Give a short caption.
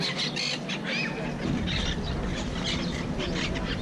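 Monk parakeets squawking.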